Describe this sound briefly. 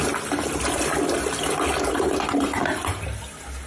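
Toilet flushing.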